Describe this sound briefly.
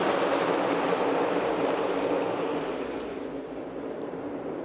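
A two-wide pack of NASCAR Cup Series stock cars with pushrod V8 engines runs at full throttle, building speed on the opening lap. The drone swells and fades as the pack passes.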